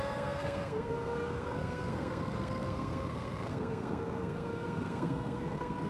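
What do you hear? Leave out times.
Kawasaki ZX-25R's 249 cc inline-four, fitted with a Villain aftermarket muffler, running at high revs under way.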